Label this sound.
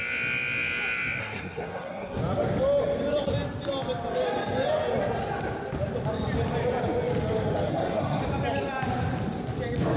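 buzzer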